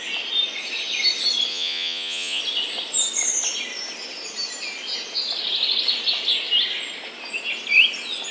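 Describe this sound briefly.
Several songbirds chirping and singing in short, repeated phrases over a steady background hiss.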